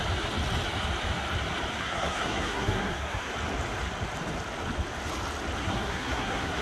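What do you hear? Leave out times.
Small surf waves breaking and washing up on a sandy beach, with wind buffeting the microphone in a low, gusty rumble.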